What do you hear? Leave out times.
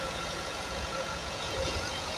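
Tractor-powered threshing machine running steadily at full power, with the tractor's diesel engine under load and the thresher's steady whine as sesame stalks are fed in.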